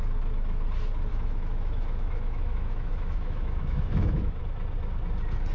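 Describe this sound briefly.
Bus engine and running noise heard from inside the passenger cabin: a steady low rumble.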